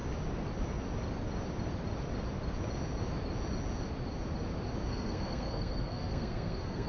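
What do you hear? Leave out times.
Night insects such as crickets chirping in several steady, high-pitched pulsing trills, over a constant low hiss.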